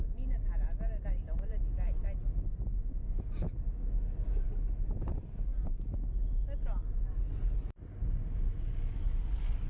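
Steady low road and engine rumble inside a moving car's cabin, with voices talking over it. The sound cuts out abruptly for a moment about seven and a half seconds in, then the cabin rumble resumes.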